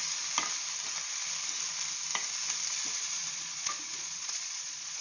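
Oil sizzling steadily in a small metal pan as ginger paste, curry leaves and dried red chillies fry, while a spoon stirs them and clicks against the pan about four times.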